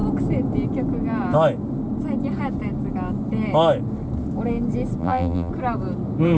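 Steady low road and engine rumble inside a moving car's cabin, with a few brief quiet vocal sounds from the passengers.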